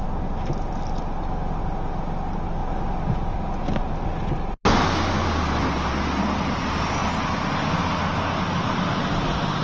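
Snowplow truck driving through a snowy intersection: a steady low engine rumble with tyre and road noise. It follows a sudden cut about five seconds in, before which there is only a steady ambient hum with a few light clicks.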